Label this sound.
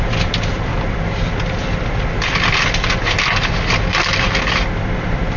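spray wand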